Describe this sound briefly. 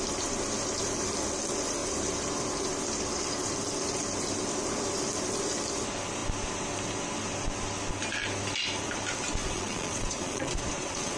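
Sliced onions sizzling steadily in hot oil in a non-stick pan.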